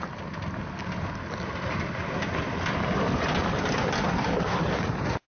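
Jeep Gladiator driving over a rocky dirt trail: engine running with the tyres crunching over gravel, growing louder, then cutting off suddenly near the end.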